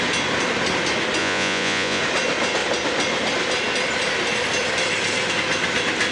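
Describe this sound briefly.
Freight train cars rolling past a grade crossing: a steady, loud rumble and clatter of steel wheels on the rails.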